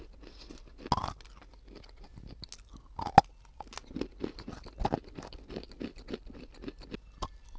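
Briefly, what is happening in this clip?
Close-miked biting and chewing of chunks of white khadi clay: dry, irregular crunches and crackles as the clay breaks between the teeth.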